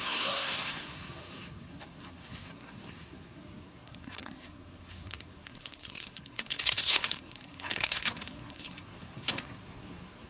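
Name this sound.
zipper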